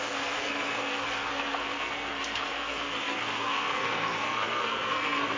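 Steady hiss of water jetting hard from a brass hose spray nozzle, over a steady mechanical hum.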